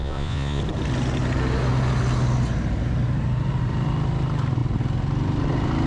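Motorcycle engine running steadily as the bike rides along the road, with wind buffeting the microphone; the engine note climbs a little near the end.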